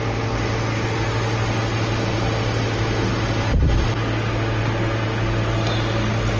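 Steady machine hum with a low hiss, broken once by a single dull thump a little past halfway.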